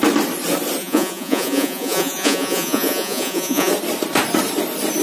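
Chalk writing on a blackboard: irregular sharp taps and short scratching strokes as the words are written.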